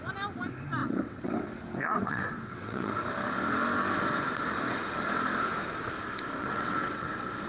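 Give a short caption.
Can-Am ATV engine running steadily at low speed under a haze of wind and tyre noise, cut by three short, loud shouts from the riders.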